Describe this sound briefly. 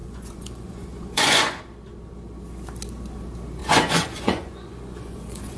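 Metal tongs knocking and scraping against a non-stick pan as beef ribs are shifted around in broth.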